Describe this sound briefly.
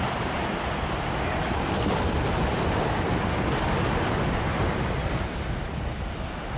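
Sea surf washing onto a sandy, rocky beach, with wind rushing over the microphone.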